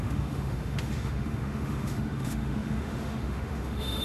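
Steady low vehicle rumble, with a few light clicks as the plastic AC control panel is fitted into the stereo's dash frame. A brief thin high tone comes in near the end.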